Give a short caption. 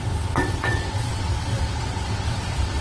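Bacon and string beans sizzling in a nonstick pan with a little boiled water added.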